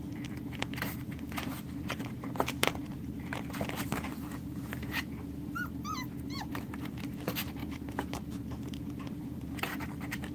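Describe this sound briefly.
One-month-old Ausky puppies scuffling and play-fighting on carpet: scrabbling and small clicks throughout.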